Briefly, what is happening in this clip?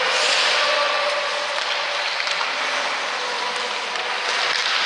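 Ice-rink practice sounds: skate blades scraping and carving the ice in a steady hiss, with frequent short, sharp clacks of sticks and pucks echoing around the arena.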